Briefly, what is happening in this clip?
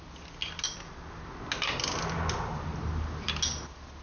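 Ratchet wrench clicking in several short runs, with sharp metallic clinks and taps, as new spark plugs are screwed into the engine's cylinder head.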